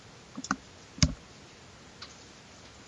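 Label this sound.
computer mouse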